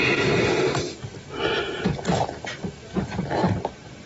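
A man's long breath out, fading away over about a second, as he strains to work a casting free of a silicone mould. It is followed by faint small clicks and rubbing from his hands handling the mould.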